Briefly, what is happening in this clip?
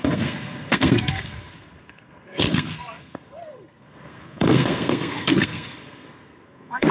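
Multi-shot fireworks finale cakes firing overhead: sharp booms in clusters of about three.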